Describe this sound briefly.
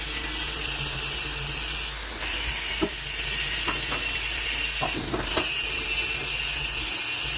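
A small electric motor runs steadily with a high whine, with scattered clicks.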